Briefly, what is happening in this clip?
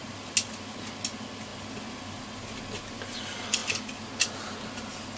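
Small metal tools on screws and nuts: scattered light clicks and taps of a screwdriver and nut driver as the amplifier board's fixings are undone.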